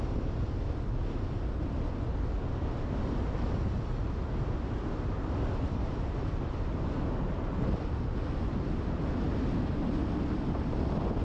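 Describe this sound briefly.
Steady wind buffeting the microphone: a continuous low rumble with a hiss above it, even in level throughout.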